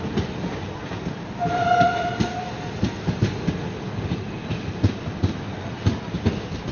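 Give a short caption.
Passenger train running at speed, its wheels clattering steadily over rail joints.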